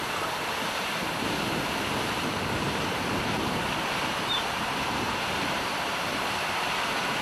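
Large tractor pulling a wide cultivator across a stubble field: a steady, even engine and working noise blended with wind on the microphone.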